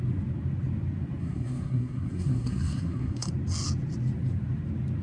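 Pencil scratching in short strokes along a plastic ruler on graph paper, with a sharp click about three seconds in as the ruler is set down, then a brief scrape. A steady low hum runs underneath.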